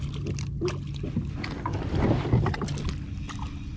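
Small jon boat on the water: a steady low hum with scattered knocks and clicks from rod and gear being handled aboard the boat.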